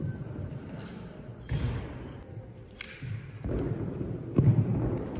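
Several dull thuds and knocks over a low rumble, the heaviest about four and a half seconds in.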